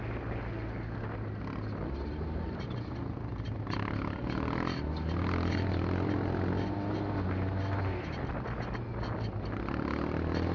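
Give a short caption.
Quad bike (ATV) engine heard from on board, running under load on a dirt track; its revs drop back and climb again several times as the rider eases off and accelerates.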